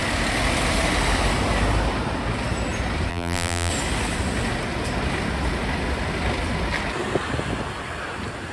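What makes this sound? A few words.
siren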